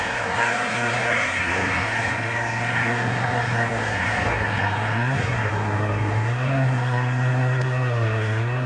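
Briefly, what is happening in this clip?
Snowmobile engines running across a slope, their pitch rising and falling as the riders work the throttle.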